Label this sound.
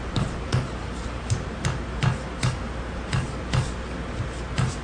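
hammer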